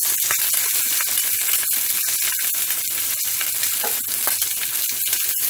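Two eggs frying in oil in a seasoned cast iron skillet, a steady sizzle.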